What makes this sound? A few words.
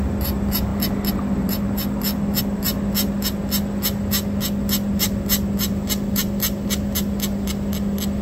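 powder sifter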